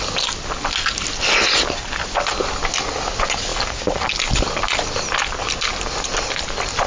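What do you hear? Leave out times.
Close-miked chewing and wet mouth sounds of a person eating rice and curry by hand, with many sharp, wet clicks and smacks throughout.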